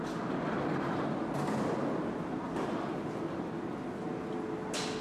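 Metro train rumbling in an underground station, with a clank about a second in and a sharp knock near the end.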